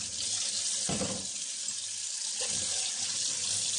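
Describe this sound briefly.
Kitchen tap running into a stainless-steel sink, the water splashing over a cut-crystal bowl as it is rinsed.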